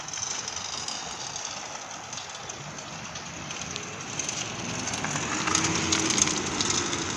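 Homemade aluminium recumbent trike rolling past on fat tyres over concrete: tyre noise with light clicking and rattling, growing to its loudest about five and a half seconds in as it passes close, then easing off.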